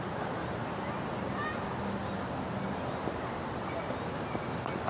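Steady outdoor hiss, then near the end one sharp, loud crack as the cricket ball reaches the batsman at the crease, followed by faint voices.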